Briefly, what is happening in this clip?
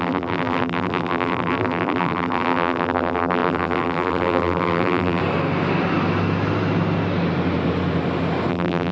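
Diesel engines of fire engines, turntable ladder trucks and a command van, pulling away at low speed one after another.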